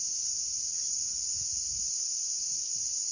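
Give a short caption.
A steady, high-pitched chorus of cicadas droning without a break in summer woodland trees.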